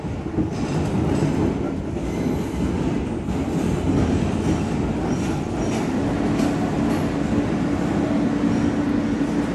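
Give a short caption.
R160 subway car running at speed through a tunnel: a steady rumble of wheels on rail with a steady motor hum.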